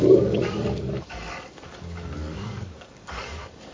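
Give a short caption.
A large Gaddi-type mountain dog giving low, drawn-out growling or moaning calls.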